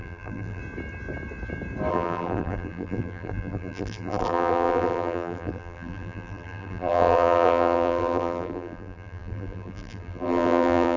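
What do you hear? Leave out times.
BNSF freight train's diesel locomotives approaching, sounding a multi-note air horn in a series of short and long blasts that grow louder as the train nears, over a steady low engine rumble.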